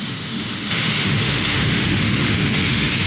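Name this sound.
noise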